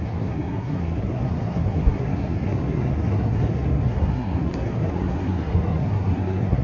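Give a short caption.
Steady wind rumble on the microphone with surf washing against a rocky shoreline.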